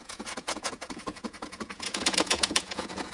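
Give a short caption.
Screwdriver turning screws in a steel car-door inner panel.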